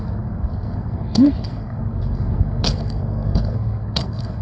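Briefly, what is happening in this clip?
Truck engine idling steadily.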